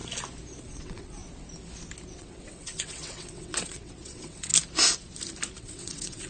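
Rustling and crinkling of a cast net being handled and shaken out, with plant leaves brushing against it, broken by scattered sharp clicks and a few louder rustles about three and a half and four and a half seconds in.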